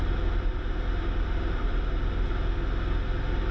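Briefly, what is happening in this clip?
Light single-engine piston aircraft's engine and propeller droning steadily in flight, heard from inside the cockpit.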